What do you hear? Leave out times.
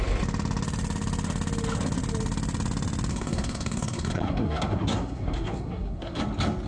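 Hydraulic excavator working at a concrete wall.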